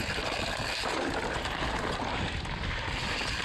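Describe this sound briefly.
Wind buffeting the microphone of a camera on a moving ride, a continuous rumbling rush with no clear engine note.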